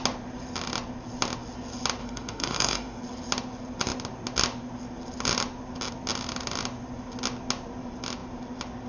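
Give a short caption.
MIG welder arc crackling and popping unevenly as a steel subframe connector is welded to the car's underside.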